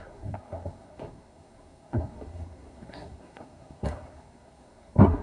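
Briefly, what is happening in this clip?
Several irregular knocks and clunks of plumbing tools and fittings being handled.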